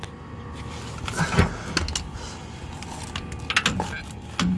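Scattered metallic clinks and knocks of an air impact wrench and its socket being handled and positioned, with one heavier knock about one and a half seconds in and a few quick clicks near the end; the wrench is not run.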